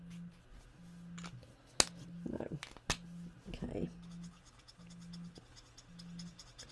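A nearly dry Stampin' Blends alcohol marker rubbed over cardstock in quick strokes, making a faint scratchy sound that shows the marker is running out of ink. The scratching is clearest in the second half, and there are a couple of sharp clicks near the middle.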